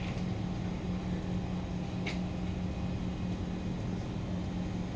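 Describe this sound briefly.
Steady low hum inside a Kawasaki C151 metro car standing at the platform, with a few brief sharp clicks.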